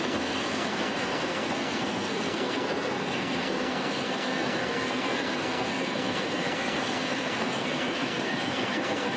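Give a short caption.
Covered hopper cars of a freight train rolling past close by: a steady loud rumble and clatter of steel wheels on the rails.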